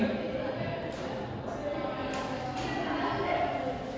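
A man's voice speaking quietly, with no clear words, in a large room.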